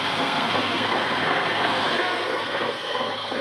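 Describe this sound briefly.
Sawmill machinery running steadily, a continuous mechanical drone with a low hum.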